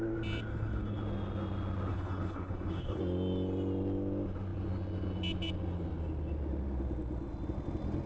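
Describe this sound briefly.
Suzuki Hayabusa's inline-four engine under way in traffic.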